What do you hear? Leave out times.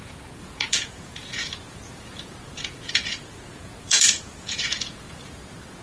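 A cat crunching dry kibble: scattered short, crisp crunches and clicks.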